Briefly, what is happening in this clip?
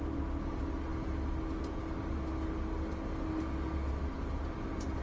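Vehicle engine running steadily at constant speed: a deep low rumble with a steady hum above it, heard from inside the cab.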